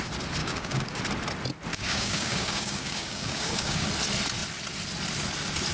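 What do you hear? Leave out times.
Sauce bubbling and simmering uncovered in a stainless steel pot, reducing to thicken.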